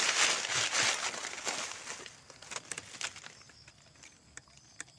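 Rustling and handling noise in bursts while the rifle is moved, fading out about two and a half seconds in. After that a steady high insect trill with a few faint clicks.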